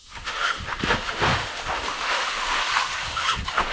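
Irregular splashing and sloshing of shallow river water, loudest about one and a half seconds in.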